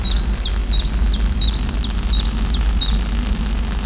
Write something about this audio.
Soundscapes > Urban
Ligne Haute Tension 3 avion
Electric noise & hum of an overhead power line in the countryside; birds in the background. A plane passing. Le bourdonnement et le grésillement d'une ligne à haute tension, dans la campagne bourguignonne. Des oiseaux chantent dans le fond.